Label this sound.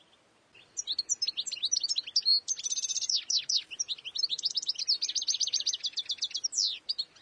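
goldfinch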